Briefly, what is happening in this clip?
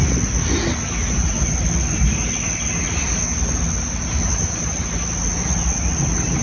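Steady, high-pitched droning of insects, with a faint low rumble underneath.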